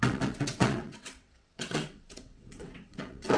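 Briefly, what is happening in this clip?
A vanity table's pull-out drawer sliding, and makeup brushes and small items clattering as they are put into its plastic organiser tray.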